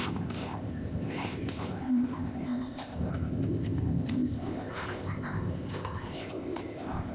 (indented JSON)
{
  "title": "Cancha de basquet, Mompós, Bolívar, Colombia - Mujeres y balón",
  "date": "2022-05-02 03:49:00",
  "description": "Un grupo de adolescentes se prepara para jugar fútbol en una cancha de cemento junto al río Magdalena",
  "latitude": "9.23",
  "longitude": "-74.42",
  "altitude": "12",
  "timezone": "America/Bogota"
}